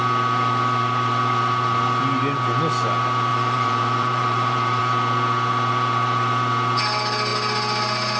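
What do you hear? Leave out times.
CNC milling machine spindle running a small disc side cutter through aluminium, machining a model-engine connecting rod: a steady machine hum and whine.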